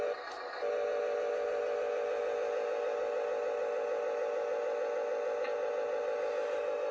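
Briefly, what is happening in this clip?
Electric motor of a Huina remote-control wheel loader whining steadily as it raises its loaded bucket.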